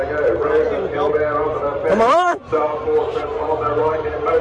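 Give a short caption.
Racecourse public-address commentary on a horse race in progress, a man's voice calling the race without pause.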